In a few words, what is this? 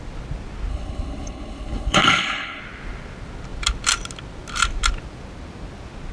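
rifle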